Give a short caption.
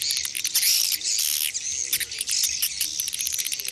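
Swiftlets calling, a dense, continuous twittering chorus of high chirps made up of adult and chick calls, the kind of sound used to lure swiftlets to a nesting house.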